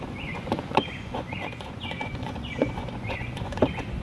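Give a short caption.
Scattered sharp clicks and clinks of hand tools and metal parts as the starter on a Kawasaki FS691V mower engine is worked on by hand.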